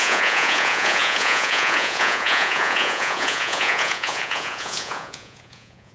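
Audience applauding at the end of a talk, dying away about five and a half seconds in.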